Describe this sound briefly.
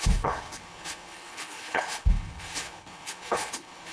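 Slow, even knocking.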